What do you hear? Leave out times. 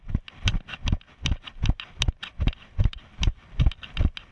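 Running footsteps on grass.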